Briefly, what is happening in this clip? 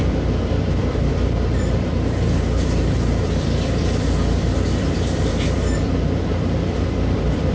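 Steady low hum of a running ceiling fan.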